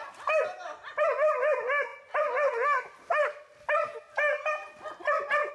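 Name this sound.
dog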